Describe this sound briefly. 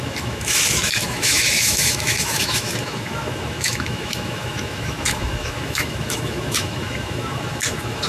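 Close-up eating sounds of crispy fried chicken and rice.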